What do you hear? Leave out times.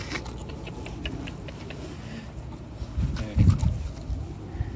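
Rustling and bumping on a phone's microphone as a golden retriever puppy moves right up against it in the grass.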